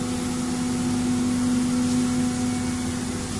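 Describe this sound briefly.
CNC router machine running with a steady hum.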